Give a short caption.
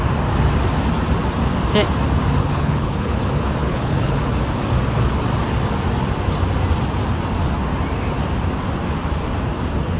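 Steady city road traffic noise with a constant low hum.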